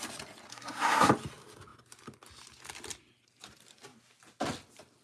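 Cardboard trading-card box and its wrapped card packs being handled: the cardboard insert slid out and the packs set down. A sharp tap right at the start, a louder crinkling scrape about a second in, then softer rustles and taps.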